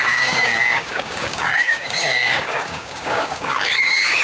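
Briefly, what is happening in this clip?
Feral pig squealing in distress, three long, high, wavering squeals, as it is caught and held by pig dogs and a hunter.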